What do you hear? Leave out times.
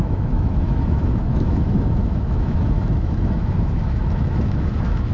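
Steady low rumble of wind buffeting the microphone of a bicycle-mounted camera, with the tyres rolling on asphalt.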